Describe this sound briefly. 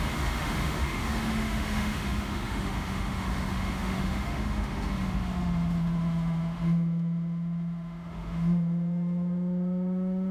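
Car engine heard from inside the cabin on a wet race track.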